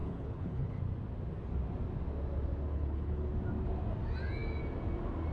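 Motorbike engine running steadily under way, with road noise, heard from the rider's own bike. A few short high-pitched gliding sounds come in about four and a half seconds in.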